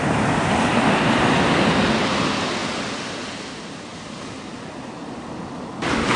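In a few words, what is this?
ocean surf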